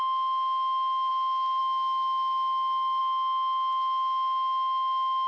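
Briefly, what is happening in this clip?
NOAA Weather Radio's 1050 Hz warning alarm tone.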